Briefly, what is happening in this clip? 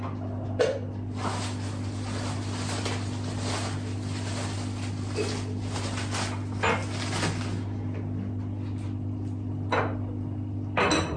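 Dishes and cutlery clinking and knocking now and then, with a few louder clatters, over a steady low hum.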